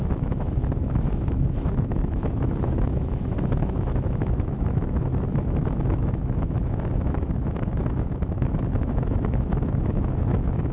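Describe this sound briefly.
Wind buffeting the microphone over the steady running of a Mercury 150 ProXS outboard motor pushing a Ranger Z118c bass boat along at cruising speed.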